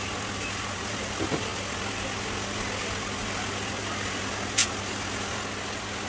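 A steady low machine hum, with a couple of faint taps about a second in and one sharp click about four and a half seconds in.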